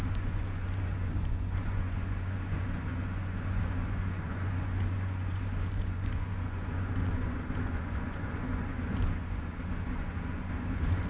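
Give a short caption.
A Renault Clio RS172's 2.0-litre four-cylinder engine drones steadily at cruising pitch, heard from inside the cabin, with tyre and road noise under it. Occasional light clicks and rattles come through over the drone.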